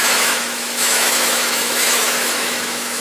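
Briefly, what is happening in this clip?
DHC2000 oxy-acetylene cutting torch hissing steadily as it preheats and cuts steel plate, with the cutting oxygen at 15 psi and acetylene at 4 psi.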